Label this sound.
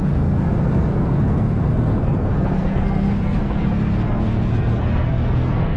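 motorcycle engine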